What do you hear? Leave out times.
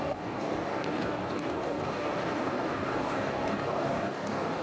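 A vehicle running, with a steady engine and road noise.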